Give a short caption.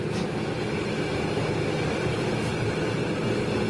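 Freight train running at speed, heard from on board a wagon: a steady loud rumble of wheels on rail with clattering over rail joints and a faint wheel whine.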